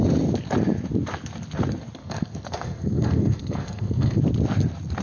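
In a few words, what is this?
footsteps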